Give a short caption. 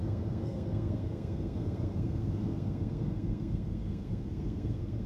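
Boeing 737-900ER's CFM56-7B turbofan engines heard from inside the cabin: a lower hum with faint steady tones.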